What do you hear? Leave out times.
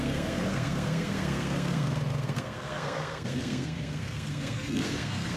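Enduro motorcycle engines revving, their pitch rising and falling again and again with the throttle.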